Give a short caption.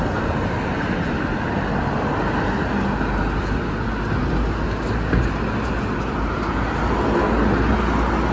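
Steady city street traffic noise from passing cars.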